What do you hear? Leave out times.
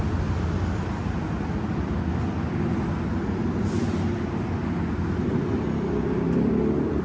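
Downtown city street traffic: cars and other vehicles driving past close by, a steady engine and tyre rumble.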